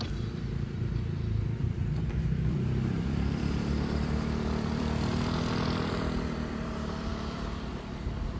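A motorcycle engine passes close by, swelling to its loudest in the middle and fading away toward the end, over the steady low running of engines. There is one sharp click just after the start.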